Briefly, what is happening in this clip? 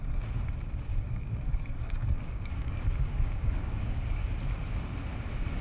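Wind buffeting the microphone over the rumble and rattle of a mountain bike riding a rough downhill trail.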